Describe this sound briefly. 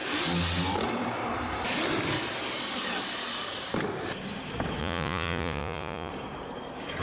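Radio-controlled monster trucks running on a concrete floor, motors whining and tyres scrubbing, with a few sharp knocks as the trucks land off wooden ramps.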